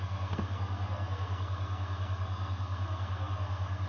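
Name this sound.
hum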